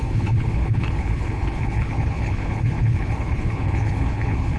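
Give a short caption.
Steady in-cabin noise of an Airbus A330 airliner on approach: a constant low rumble of the engines and airflow heard from a window seat.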